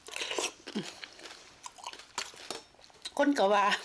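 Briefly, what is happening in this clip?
Close-up eating sounds.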